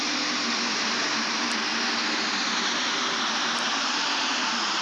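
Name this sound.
tractor engine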